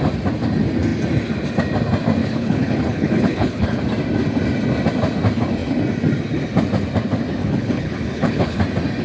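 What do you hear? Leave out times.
Freight train tank cars rolling past close by: a steady rumble of steel wheels on rail, with frequent sharp clicks as the wheels cross rail joints.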